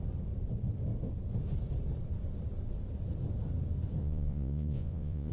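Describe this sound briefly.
Vande Bharat (Train 18) electric trainset running at full speed: a loud, steady low rumble heard from inside the coach, with a couple of sharp clicks from the wheels on the track.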